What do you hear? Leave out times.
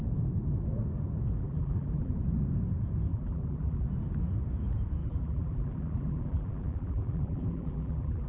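Steady low outdoor rumble, strongest in the bass, with a few faint scattered ticks.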